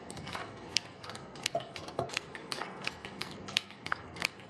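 Playing cards being dealt onto a felt blackjack table: a quick run of sharp clicks and snaps, about three a second, starting about half a second in, the loudest near the end.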